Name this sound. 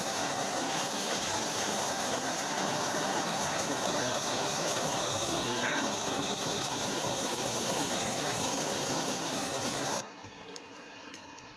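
gas torch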